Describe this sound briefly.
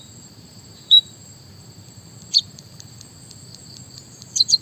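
White-headed munia chirping.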